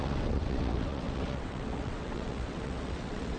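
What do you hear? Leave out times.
Whitewater rapid, a steady loud rush of churning, foaming river water close around a kayak.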